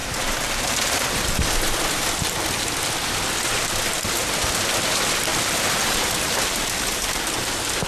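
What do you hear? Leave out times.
Hail shower: a dense steady hiss of ice pellets pelting the ground and nearby surfaces.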